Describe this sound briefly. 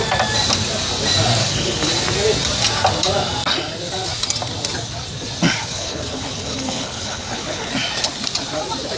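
Irregular sharp metallic clicks and taps of hand tools against the injection pump mounting on a diesel engine, as the pump is fastened in place.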